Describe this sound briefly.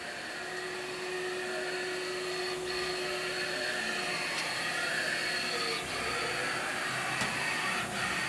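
Haas Mini Mill CNC vertical machining center running under power: motor whines that rise and fall in pitch over and over above a steady mechanical hum.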